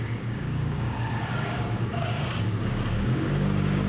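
Honda Civic's D16Y8 four-cylinder engine running at low revs as the car is driven slowly up onto drive-on ramps, the revs and loudness rising a little in the last couple of seconds. A sharp clunk comes near the end.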